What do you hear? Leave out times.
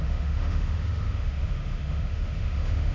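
Ford F-250 Super Duty pickup's engine running at low revs as the truck creeps forward over rock, a steady low rumble.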